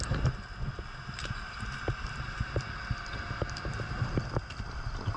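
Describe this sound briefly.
Water rushing and gurgling around an underwater camera as a freediver swims, with many scattered clicks and crackles.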